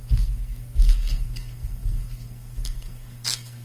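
Hands handling trading cards at a table: two dull bumps in the first second or so, then short crisp rustles and clicks, the sharpest about three and a half seconds in.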